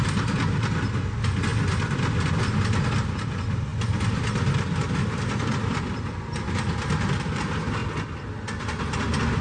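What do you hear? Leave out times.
BNSF freight train approaching and passing.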